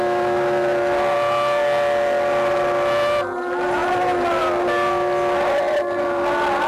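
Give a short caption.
Several conch shells blown together in long, loud sustained blasts, their steady notes at different pitches overlapping.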